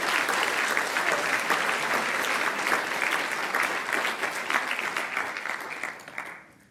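An audience applauding, fading out about six and a half seconds in.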